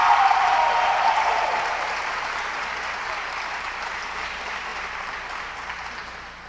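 Audience applause for the skaters, loudest at first and dying away steadily over several seconds.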